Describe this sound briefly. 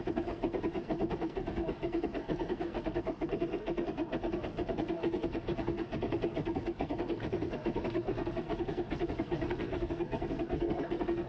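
15-inch gauge steam train running along the line behind its locomotive: a steady, unbroken running noise of the train on the track.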